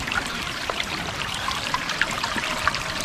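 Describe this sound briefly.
Shallow stream of muddy water rushing and babbling through vegetation, a steady splashing flow.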